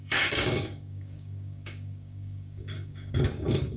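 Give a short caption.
Kitchen dishes clattering against a stainless steel pot as banana pieces are tipped in.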